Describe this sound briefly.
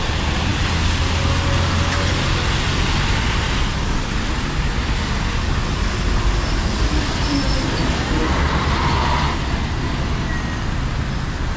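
Road traffic on a wet city street: buses and cars running past with a steady hiss of tyres on the wet road and a low engine rumble that swells and fades as vehicles go by.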